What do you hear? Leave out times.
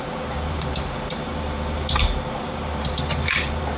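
Computer mouse and keyboard clicks: about a dozen short, irregular clicks, some in quick pairs and triples.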